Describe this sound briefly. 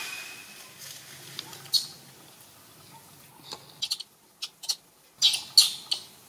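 Newborn macaque giving faint, short high squeaks.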